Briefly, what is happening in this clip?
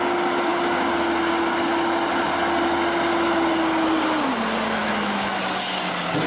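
Heavy diesel garbage trucks. First an automated side loader runs at the curb.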